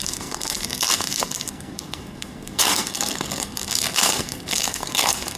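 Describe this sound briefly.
Foil wrapper of a 2015 Panini Select Soccer trading card pack crinkling and tearing as it is pulled open by hand.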